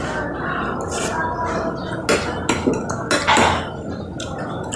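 Metal spoon clinking and scraping against a ceramic bowl while scooping rice porridge, with four or five sharp clinks in quick succession around the middle.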